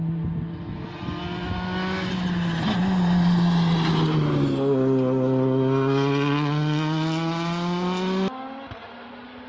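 Hyundai i20 WRC rally car's turbocharged four-cylinder engine accelerating hard past at close range: the pitch climbs, falls as the car goes by, then climbs again. Near the end the sound cuts off abruptly to a fainter engine note.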